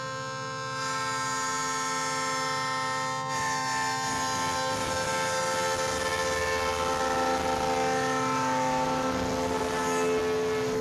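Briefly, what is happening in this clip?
Diesel locomotive air horn sounding a chord at a road crossing, its pitch dropping as the locomotive passes.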